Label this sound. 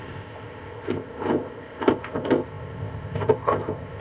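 metal vise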